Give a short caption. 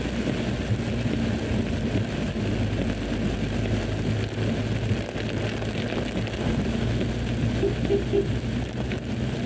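Inside a car driving on a wet road in heavy rain: steady engine hum and tyre hiss, with rain beating on the windshield.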